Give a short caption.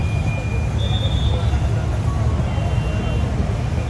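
Busy street and crowd ambience: a steady low rumble of traffic and motorcycles under the indistinct chatter of many people, with a few faint short high tones.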